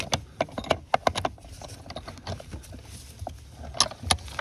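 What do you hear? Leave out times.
Irregular metallic clicking and clattering of hand tools working on the pedal-box bolts, in bursts with short pauses, with clothing brushing against the microphone.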